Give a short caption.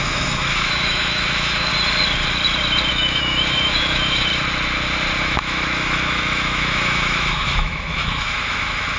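Onboard sound of a motorcycle riding a circuit lap: the engine running under throttle, with heavy wind rush over the mounted camera. The noise eases briefly a few times.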